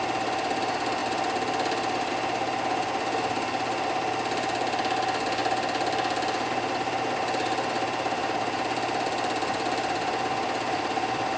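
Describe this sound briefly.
Film projector running: a steady, rapid mechanical clatter from the film advancing, with a constant whine over it.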